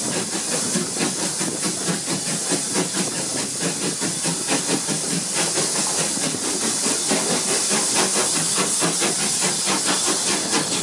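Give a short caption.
Steam locomotive running just ahead, heard from an open carriage window: a fast, steady beat of exhaust chuffs over continuous steam hiss and the rumble of the wheels on the rails.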